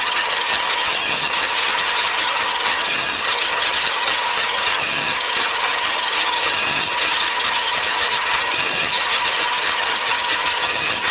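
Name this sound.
angle grinder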